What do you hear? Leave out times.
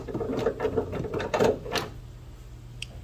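Hand screwdriver driving small screws back into a sensor mount, a run of quick clicks and scraping.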